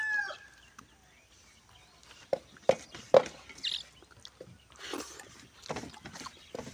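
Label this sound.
rooster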